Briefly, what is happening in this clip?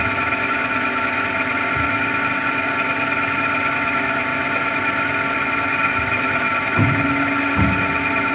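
Bomar STG 260 GA automatic metal bandsaw: a steady machine hum with two low clunks.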